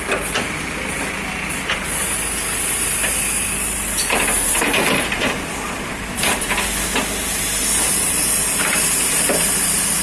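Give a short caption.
JCB 3DX backhoe loader's diesel engine running steadily under digging work.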